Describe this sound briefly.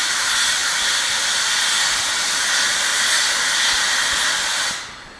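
Geared Shay steam locomotives hissing steam steadily.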